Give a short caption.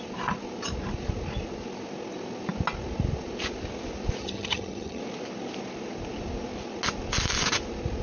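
Steel plate set down on a concrete floor with a few sharp metal clanks and knocks.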